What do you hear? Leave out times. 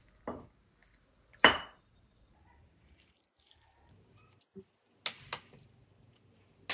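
Packaging being torn open and crinkled in several separate bursts, between light clicks and knocks of things being handled.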